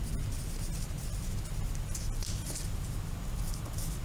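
Pencil writing on a paper workbook page: faint scratching strokes with a small tick a little past halfway through.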